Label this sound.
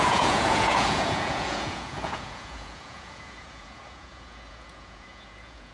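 train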